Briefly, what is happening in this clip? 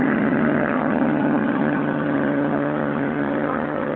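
Motorcycle engine running while riding through knee-deep floodwater.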